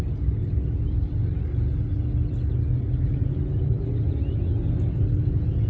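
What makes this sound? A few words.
ambient noise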